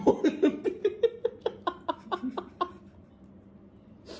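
A man laughing hard in a quick run of short 'ha' bursts, about five a second, that stops about three seconds in.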